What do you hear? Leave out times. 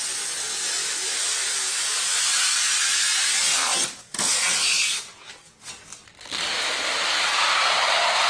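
Protective plastic film being peeled off a monitor's plastic back casing.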